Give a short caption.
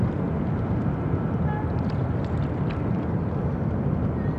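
Steady low rumble of the cruise ship Oriana's machinery carrying across the harbour water as she manoeuvres.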